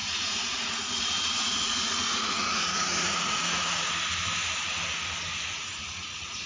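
Distant steady engine drone that swells about two to three seconds in, then eases off.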